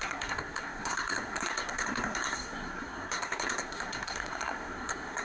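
Computer keyboard being typed on: quick runs of keystrokes in three bursts, with short pauses between them.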